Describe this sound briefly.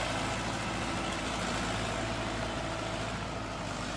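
Belarus MTZ-50 tractor's four-cylinder diesel engine running steadily.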